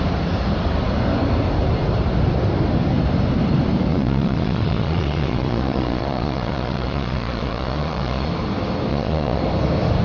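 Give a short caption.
Boeing 737-800 airliner's CFM56 turbofan engines running as it moves along the ground.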